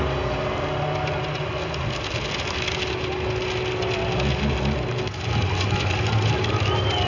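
Several Ministox race cars' small engines running at low speed, a steady low rumble, with a brief dip about five seconds in.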